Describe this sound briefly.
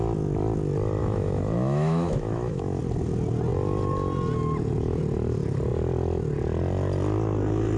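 Pit bike's single-cylinder four-stroke engine ridden hard on a dirt track, heard from onboard: revs rising and falling again and again through throttle and gear changes.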